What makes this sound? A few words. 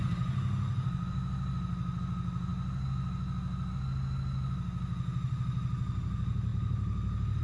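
motorcycle engine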